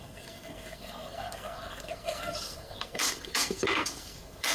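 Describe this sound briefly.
Handheld electric drill boring through a cleaver's steel tang and wooden handle scale.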